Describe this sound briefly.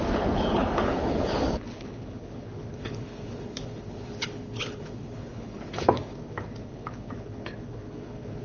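A few clanks as the metal grill lid is handled.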